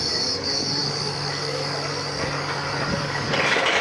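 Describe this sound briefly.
Truck-mounted borewell drilling rig running steadily with a constant high hiss while its drill pipe is hoisted out of the hole.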